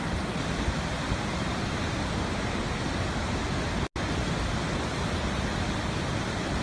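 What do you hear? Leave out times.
Waterfall: a steady, full rush of falling water.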